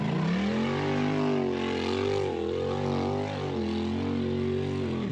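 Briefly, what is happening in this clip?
Side-by-side UTV engine revving hard under load on a rock-crawl climb.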